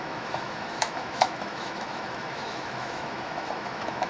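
Steady background hiss of room noise, with two light clicks a little under half a second apart about a second in.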